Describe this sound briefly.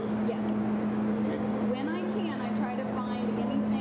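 People talking in conversation over a steady low hum.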